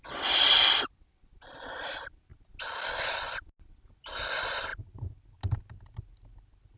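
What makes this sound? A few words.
barn owl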